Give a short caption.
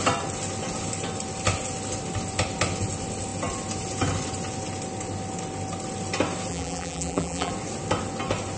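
Onion and garlic sizzling in a stainless steel pot as they are stirred, the utensil scraping and tapping against the pot.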